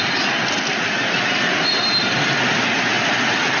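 Steady arena crowd noise, many voices blended into an even din, with a couple of brief high tones near the start and about two seconds in.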